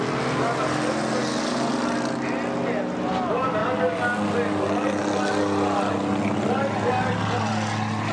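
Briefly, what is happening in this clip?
Several stock car engines running together on an oval track, a steady drone with pitches that rise and fall as the cars circle.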